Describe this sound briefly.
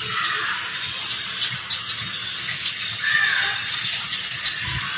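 Egg paniyaram batter sizzling in oil in the hollows of a cast paniyaram pan, a steady hiss.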